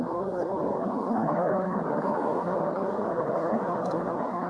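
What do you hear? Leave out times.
The La Palma volcano's vent erupting, lava fountaining from the cone: a continuous, steady, deep rushing noise that does not let up.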